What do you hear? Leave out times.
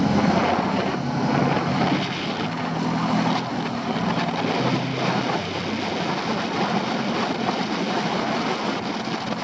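A motor vehicle's engine running steadily, its pitch falling and rising again several times as it revs and works.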